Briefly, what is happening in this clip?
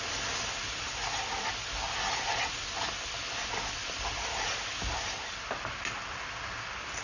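Hot water hitting melted caramelised sugar in a pan.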